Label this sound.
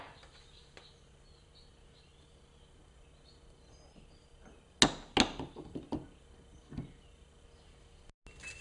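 hammer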